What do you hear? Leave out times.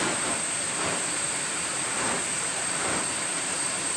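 Jet-powered funny cars' turbine engines running at the starting line.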